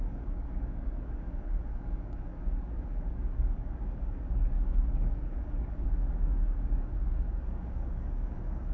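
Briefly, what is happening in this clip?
Steady road noise inside a moving car's cabin: a continuous deep rumble of tyres and drivetrain with the air conditioning fan's hiss on top.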